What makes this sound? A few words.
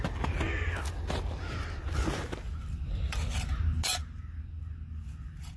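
crow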